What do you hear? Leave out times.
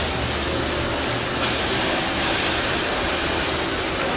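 Steady low machinery hum under an even hiss, with no distinct clicks or knocks.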